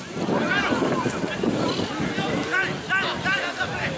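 Overlapping shouts and calls from rugby players and spectators during open play, with three short, sharp shouts in quick succession near the end, over wind on the microphone.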